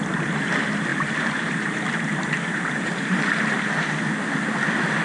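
Steady rush of wind and water past a sailboat under sail, with wind noise on the microphone.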